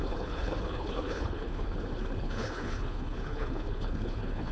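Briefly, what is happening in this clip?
Chinese-made motorcycle's engine running steadily as it rides along a street, with a constant low rumble of wind on the microphone.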